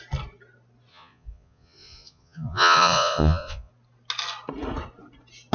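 A person's long sigh or breath out close to the microphone, about two and a half seconds in, with a few short clicks before and after it over a faint low hum.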